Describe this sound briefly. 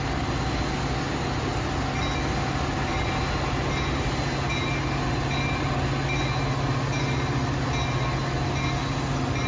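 Metra EMD F40-series diesel locomotive running under power as it and its train of bilevel passenger cars move past.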